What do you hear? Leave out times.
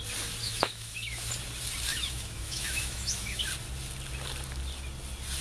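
Bare feet treading cob (clay, sand and wheat straw) on a plastic tarp: straw rustling and tarp crinkling in many short crackles.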